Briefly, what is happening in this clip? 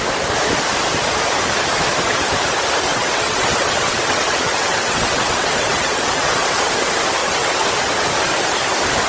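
Steady, unbroken rush of water from the falls and streams around Chōon Falls.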